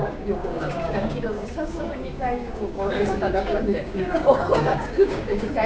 chome shinjuku, tokyo - coffe bar, ladies, chat